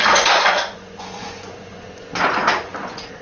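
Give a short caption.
Toy train cars and wooden track pieces clattering as they are handled and set down, in four short bursts.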